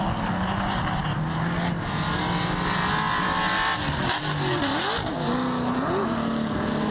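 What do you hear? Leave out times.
Drift cars' engines revving up and down over and over as they slide through the course.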